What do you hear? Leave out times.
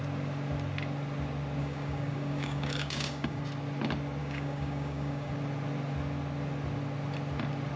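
Scattered clicks and metallic taps of small hand tools and steel parts being handled on an aluminium 6T70 transmission valve body and a steel workbench.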